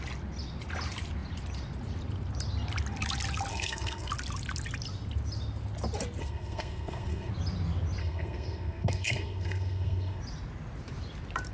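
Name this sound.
water splashing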